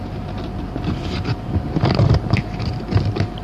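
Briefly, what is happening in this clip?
Scattered light clicks and taps from handling a disassembled LCD monitor panel.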